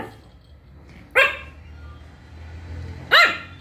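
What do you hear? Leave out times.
Shih Tzu puppy barking.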